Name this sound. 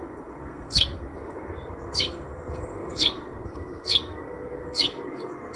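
bird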